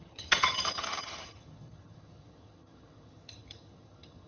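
A small metal spoon scraping and clinking inside a small glass bowl for about a second while scooping asafoetida powder, followed by three light clinks.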